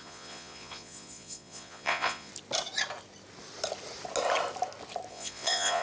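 Metal spoon stirring a dressed lentil and chickpea salad in a glass mixing bowl: soft scraping, then scattered clinks of spoon on glass. The last few clinks, in the final second or so, ring out clearly.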